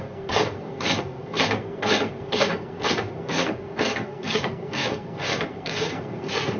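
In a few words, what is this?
ratchet wrench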